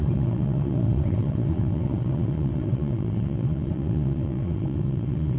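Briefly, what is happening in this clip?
Steady low rumble throughout.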